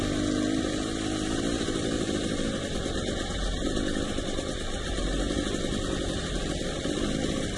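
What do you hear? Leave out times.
Off-road dirt bike engine running close by, its note rising and falling with the throttle over rough ground.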